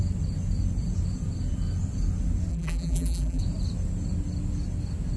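Insects chirping steadily: a high continuous buzz with a short chirp repeating a few times a second, over a low steady rumble. There are a couple of sharp clicks about two and a half seconds in.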